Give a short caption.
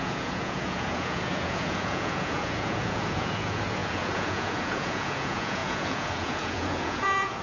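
Steady rushing noise of heavy rain and traffic on a waterlogged city street.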